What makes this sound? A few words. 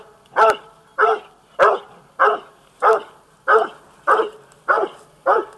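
dog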